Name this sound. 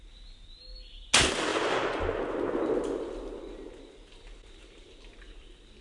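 gunshot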